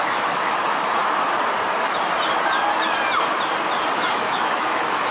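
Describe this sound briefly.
Steady rush of running meltwater, with small birds chirping over it.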